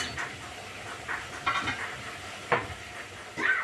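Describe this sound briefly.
Metal utensil clinking and knocking against cookware on the stove while stirring: several sharp clinks, one with a brief metallic ring, over a steady frying sizzle.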